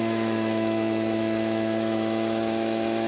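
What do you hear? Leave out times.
Stihl BG55 leaf blower's two-stroke engine running steadily at an even pitch, with the rush of air from its blower tube. It runs again now that the dirt plugging its muffler spark arrestor has been cleaned out.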